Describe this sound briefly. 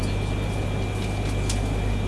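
Steady running noise of a Yamagata Shinkansen Tsubasa train heard from inside the passenger cabin: a constant low rumble with a faint high steady whine and a few light ticks.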